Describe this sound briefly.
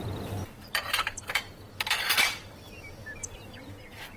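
Dishes and cutlery clinking as they are handled.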